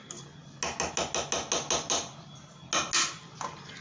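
A spoon clinking against a metal pressure cooker: a quick run of sharp taps about a second in, then a few more near the three-second mark.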